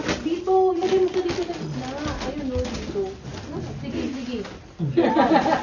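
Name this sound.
voices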